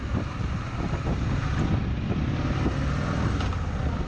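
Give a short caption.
Kawasaki VN2000's big V-twin engine running steadily while the motorcycle is ridden, a continuous low engine note with road noise over it.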